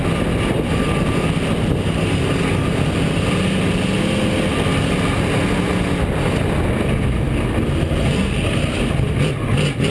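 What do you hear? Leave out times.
Bomber-class dirt-track race car's engine running loud, heard from inside the cockpit over a steady rush of noise, its pitch rising and falling as the driver gets on and off the throttle.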